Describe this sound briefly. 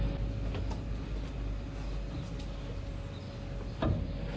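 A few sharp metal clicks and clanks as the mixer's PTO driveshaft and hitch are worked loose from the tractor.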